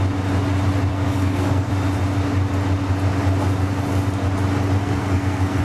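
Loud, steady machine hum in a commercial fryer kitchen: a low drone with a fainter higher tone above it, unchanging throughout.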